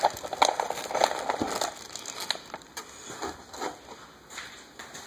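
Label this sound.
plastic wrapping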